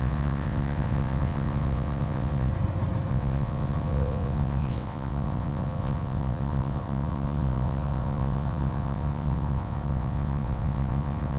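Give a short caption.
1968 Mack fire truck's engine idling steadily.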